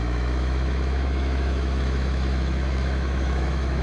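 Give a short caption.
Turbocharged Ursus C-360 tractor's four-cylinder diesel engine running steadily under load while it pulls a 3.4 m cultivator through freshly ploughed soil.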